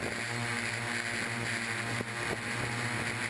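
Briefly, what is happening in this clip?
Y6 multirotor drone's six electric motors and propellers running in flight, heard up close from a camera hardmounted to the frame: a loud steady buzz with whining tones that shift in pitch now and then as the throttle changes.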